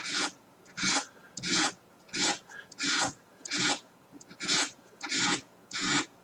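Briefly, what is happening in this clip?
A bent-out paper clip.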